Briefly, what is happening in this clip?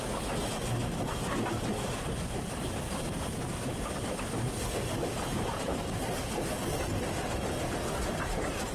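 Canadian National No. 89 steam locomotive running with a steady rumble of wheels on the rails.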